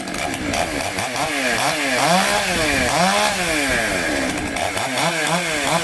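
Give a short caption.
Stihl MS 661 C two-stroke chainsaw cutting through firewood logs.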